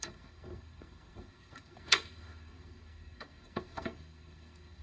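Hinged side flip-up shelf on a metal equipment cart being raised into place: light clicks, one sharp clack about two seconds in, then two more knocks near four seconds.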